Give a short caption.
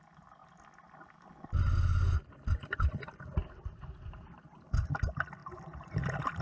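A diver breathing underwater through a surface-supplied (Nemo hookah) regulator.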